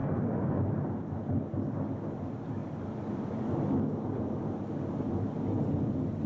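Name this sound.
thunder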